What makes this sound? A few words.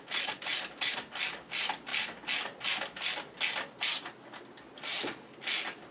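ratchet wrench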